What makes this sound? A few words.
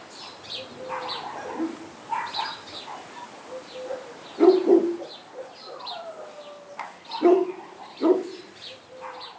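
dog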